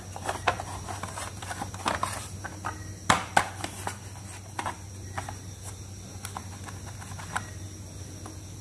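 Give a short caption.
Hands handling and opening a hard-plastic parrot-shaped toy makeup compact: scattered clicks, taps and light rubbing of plastic in small clusters, over a low steady hum.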